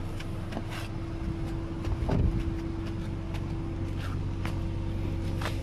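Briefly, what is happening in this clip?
Handling noises as a Toyota Camry's trunk is released and opened.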